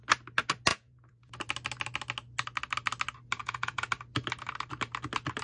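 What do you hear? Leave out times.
Fast typing on a mechanical keyboard fitted with Akko V3 Cream Yellow switches, each keystroke a deep "thocc". A few single presses come first.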